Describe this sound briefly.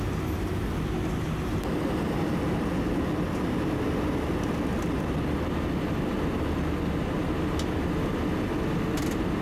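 Jet airliner cabin noise heard from a window seat over the wing during the descent: steady engine and airflow rush.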